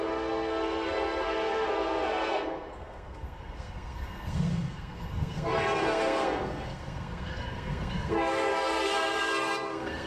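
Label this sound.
train horn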